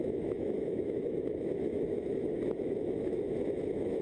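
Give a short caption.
Steady, loud wind buffeting and road noise from a car driving along a lane at speed, picked up by a camera mounted outside over the bonnet, with the car's running noise blended underneath.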